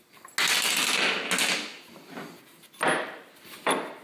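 Two loud rubbing scrapes with sudden starts, about half a second and three seconds in, each fading over about a second, followed by a lighter knock near the end: close handling noise.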